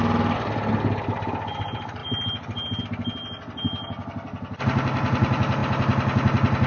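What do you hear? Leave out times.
Small gasoline generator engine running.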